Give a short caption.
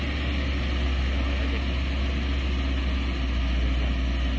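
Heavy truck engines running under load on a steep dirt road, with a deep steady engine rumble.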